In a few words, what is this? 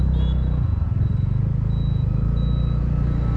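scooter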